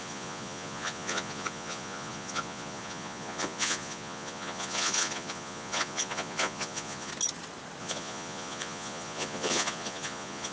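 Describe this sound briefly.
Hand-tool work on metal parts: scattered clinks, clicks and rattles.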